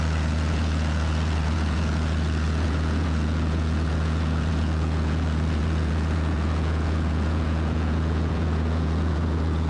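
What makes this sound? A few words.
aircraft engine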